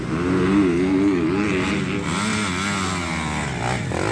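Several dirt bike engines racing, their pitch rising and falling as the riders rev and shift, overlapping one another.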